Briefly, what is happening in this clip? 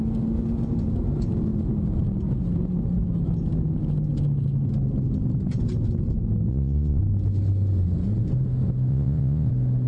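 Mitsubishi Lancer Evolution X's turbocharged 2.0-litre four-cylinder heard from inside the car, running at fairly low revs.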